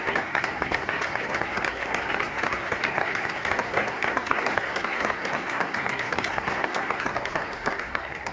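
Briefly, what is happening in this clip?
Audience applauding.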